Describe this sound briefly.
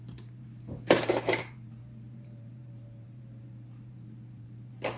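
Two short bursts of clinking and rattling from small hard objects being handled.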